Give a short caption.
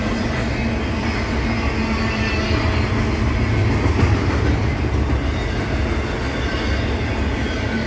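Double-stack intermodal freight train cars rolling steadily past: a continuous rumble of steel wheels on rail, with a faint, wavering high squeal of wheels against the rail running through it.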